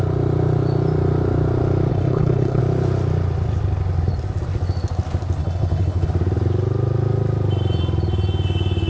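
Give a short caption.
Yamaha R15 V3's single-cylinder engine through an aftermarket Akrapovic exhaust, running while riding, its pitch climbing and falling a couple of times as the throttle is opened and closed.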